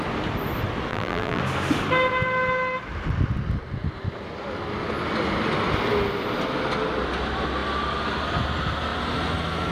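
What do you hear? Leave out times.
Busy city street traffic.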